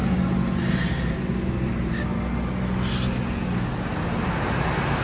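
A car engine idling, a steady low hum.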